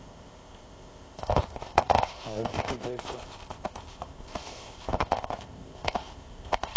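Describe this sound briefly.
Small plastic model-kit parts being handled on a tabletop.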